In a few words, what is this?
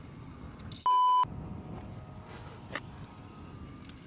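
beep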